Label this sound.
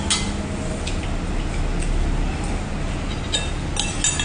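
cutlery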